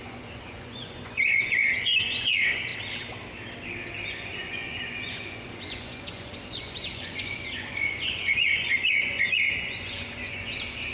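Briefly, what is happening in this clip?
Small birds chirping in scattered bursts of quick, high notes, with quieter gaps between the bursts.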